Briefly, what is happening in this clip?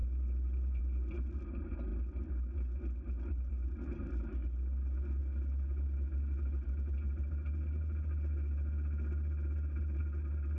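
Polaris RZR 800 side-by-side's twin-cylinder engine running at a steady pace, a loud, even drone with no clear revving.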